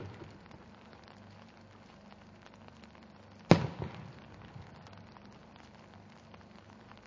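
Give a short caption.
Aerial firework shells going off one after another.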